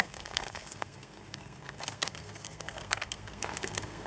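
Cellophane wrap on a clear plastic cube box crinkling faintly as fingers pick at it to open it, in scattered small crackles and clicks.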